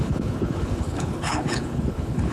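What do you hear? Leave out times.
Ceiling fan running with a buzzing hum, overlaid by irregular rubbing and scraping noises, with a few brief louder scrapes.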